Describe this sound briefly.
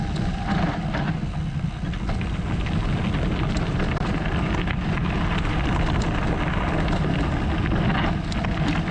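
Mountain bike descending a dirt and gravel trail: steady wind noise on the bike-mounted camera's microphone and a low tyre rumble, with frequent small clatters and rattles of the bike over stones and bumps.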